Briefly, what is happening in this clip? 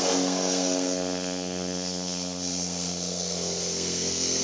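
Single-engine biplane engine and propeller running at high power during take-off.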